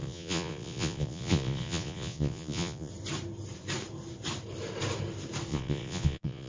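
Hands kneading a firm, slightly dry semolina dough on a wooden countertop: soft rubbing and pressing strokes, about two a second.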